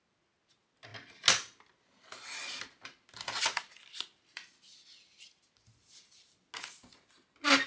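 Sliding-blade paper trimmer cutting cardstock, with paper handling: sharp knocks from the trimmer's arm and blade carriage, a short swish of the blade running through the card, and rustling of the cut cards. The loudest knocks come about a second in and again near the end.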